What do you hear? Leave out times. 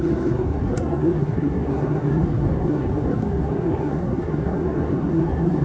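Boeing 737-700 cabin noise while taxiing: its CFM56-7B turbofans running steadily at taxi power, heard from inside over the wing as a loud, even drone with a low hum, and occasional faint ticks.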